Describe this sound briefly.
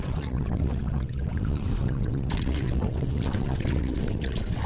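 Steady wind rumble on the microphone over water splashing and lapping around the wading angler.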